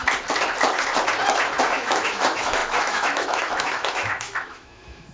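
Audience applauding: a dense spell of hand clapping that dies away about four and a half seconds in.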